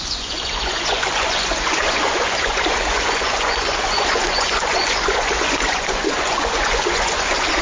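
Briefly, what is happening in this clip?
Outdoor ambience of running water, with a few short high bird chirps.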